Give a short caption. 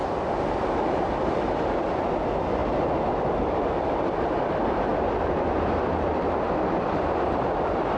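Steam locomotives running side by side pass close by.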